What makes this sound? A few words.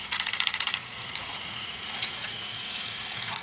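RC toy tank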